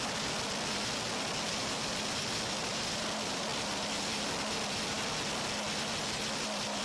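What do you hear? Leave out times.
Dry-mix mortar plant feeding machinery running: a loud, steady industrial din with a low hum and a high hiss.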